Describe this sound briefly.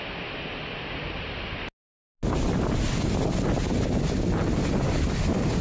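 Steady rushing roar of a tall waterfall pounding into a pool.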